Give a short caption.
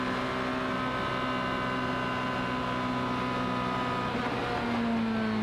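Ferrari F430 GT2/GTC's 4.0-litre mid-mounted V8 race engine heard from inside the cockpit under hard acceleration, its note climbing and breaking with quick shifts of the six-speed sequential gearbox.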